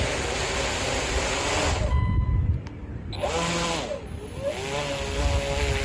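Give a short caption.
R/C airboat's propeller motor whining, its pitch rising and falling as the throttle changes.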